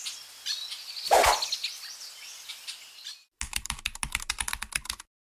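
Birds chirping, with one heavy thump about one and a half seconds in, the loudest sound. Then comes a fast run of sharp mechanical clicks, about ten a second, lasting about a second and a half.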